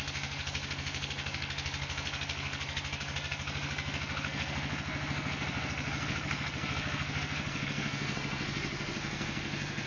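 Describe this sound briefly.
A large band sawmill running, its band blade sawing lengthwise through a long log on the carriage: a steady machine hum under the hiss of the cut, shifting slightly in pitch a few times.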